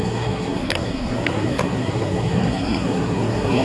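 Steady low outdoor background rumble, like distant traffic, with three short sharp clicks about a second in, at a second and a half, and just before two seconds.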